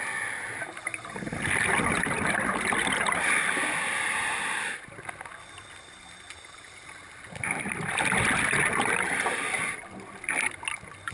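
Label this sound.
scuba regulator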